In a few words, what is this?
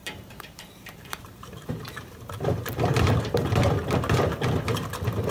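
exercise wheel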